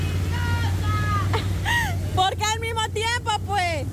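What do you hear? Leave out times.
Small motorcycle engines running at idle, a steady low drone.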